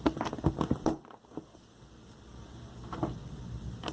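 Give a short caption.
Plastic Lego bricks clicking and clattering as they are handled and pressed together: scattered sharp clicks.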